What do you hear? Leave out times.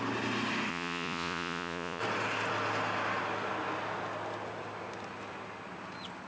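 A motor vehicle passing by.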